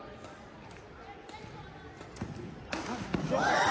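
Badminton rally with a few sharp racket strikes on the shuttlecock over a faint murmur of spectators. About three and a half seconds in, the crowd breaks into loud shouting and cheering.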